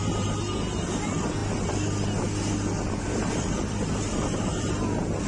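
Small motorboat under way: its engine running with a steady low hum, with wind buffeting the microphone and water rushing past the hull.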